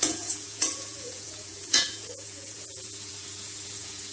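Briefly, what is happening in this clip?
Ground onion-coconut masala frying in hot oil in a stainless steel kadai.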